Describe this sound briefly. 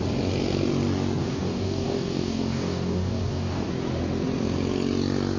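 Several quarter midget race cars with Briggs & Stratton Animal single-cylinder four-stroke engines running at racing speed together, a steady mix of engine notes rising and falling in pitch as the cars lap the track.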